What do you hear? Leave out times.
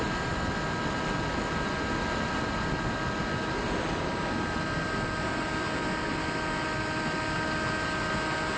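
Onboard sound of an FPV model aircraft in flight: its motor and propeller whine at a steady pitch, held at constant throttle, over a constant rush of noise.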